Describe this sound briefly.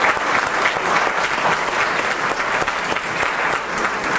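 Audience applauding.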